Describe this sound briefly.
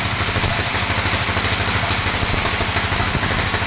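Vertical band sawmill running as it saws a teak log about 50 cm across: a steady machine drone with blade noise.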